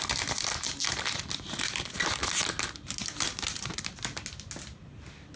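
Wrapper of a Topps Holiday baseball card pack crinkling and tearing as it is ripped open by hand, a dense crackle that dies down about four and a half seconds in.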